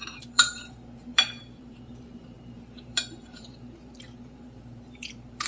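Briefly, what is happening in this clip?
Metal spoon and fork clinking and scraping on a ceramic plate while scooping up fried rice: scattered sharp clinks.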